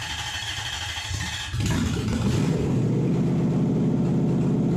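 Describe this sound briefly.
Toyota 1UZ-FE V8 test engine on an engine stand with no exhaust fitted, starting from cold.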